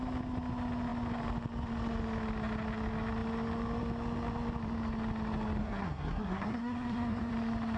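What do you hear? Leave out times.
Suzuki sportbike engine heard from on the bike under way.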